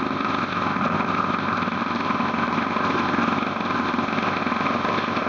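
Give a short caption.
Walk-behind BOMAG double-drum vibratory roller.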